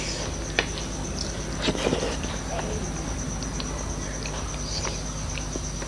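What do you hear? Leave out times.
Soft, sparse eating sounds from rice and dal eaten by hand: fingers working the food on a plate and a few faint, wet mouth clicks while chewing.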